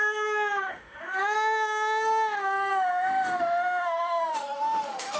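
One-year-old girl crying out from the pain of her vaccination injections: a loud wail, a quick breath about a second in, then one long wail.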